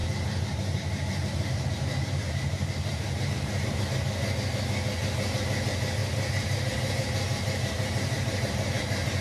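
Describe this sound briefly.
Pontiac 400 cubic inch V8 engine idling steadily.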